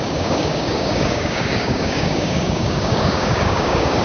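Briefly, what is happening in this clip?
Sea waves breaking and washing up a sandy beach, with wind buffeting the microphone.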